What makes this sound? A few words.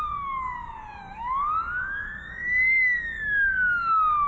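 siren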